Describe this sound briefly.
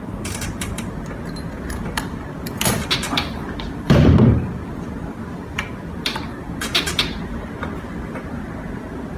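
Hands working on a PC water-cooling loop's fittings with a tool: five heavy thumps at irregular intervals, with light clicks and metallic rattles between them.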